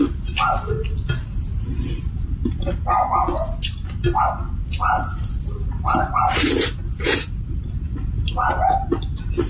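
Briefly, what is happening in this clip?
A dog barking in the background, short yips repeated at irregular intervals. Close-up eating clicks and mouth smacks from hand-eating rice fall in between.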